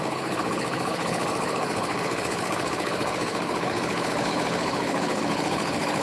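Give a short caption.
Diesel engines of an Ursus C-4011 tractor and an O&K front loader running at a steady speed, with a rapid knocking beat.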